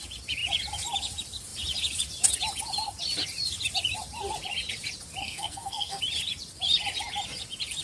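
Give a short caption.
Ducklings peeping faintly, many short high-pitched chirps overlapping throughout.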